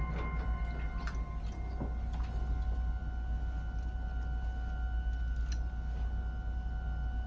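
Dishes knocking together at a kitchen sink: a sharp clink at the start, with a dish ringing for about a second, then a few lighter knocks, over a steady low hum.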